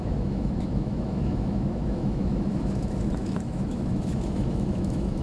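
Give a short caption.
Airbus A321 cabin noise: the jet engines' steady hum and a low rumble, unchanging in level.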